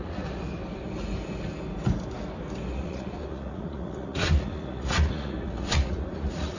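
Chef's knife slicing sweet peppers on a wooden cutting board, the blade knocking sharply on the board four times at uneven intervals.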